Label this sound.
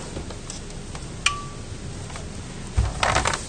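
handling noise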